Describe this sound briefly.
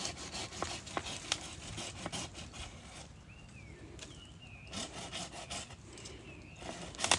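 Hand pruning saw cutting back and forth through woody roots at the base of a wild Chinese sweet plum (Sageretia) shrub being dug out for bonsai, in two long runs of fast strokes with short pauses.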